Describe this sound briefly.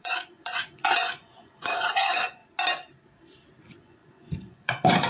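A utensil scraping and knocking against an enamel bowl as soaked buckwheat is tipped into a frying pan.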